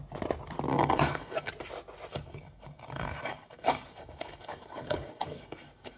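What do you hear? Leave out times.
Thin cardboard box being opened by hand: flaps bent back and rubbed against each other, with scraping and rustling and a few sharp clicks.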